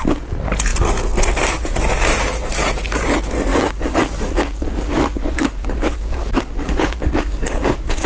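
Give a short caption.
Biting and chewing a frozen block of shaved ice coated in milk powder, close to the microphone: many crisp cracks and crunches in quick succession as the ice breaks between the teeth.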